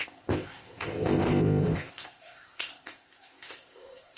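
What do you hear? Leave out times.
A clear plastic storage container and its lid being handled: a few sharp knocks and clicks.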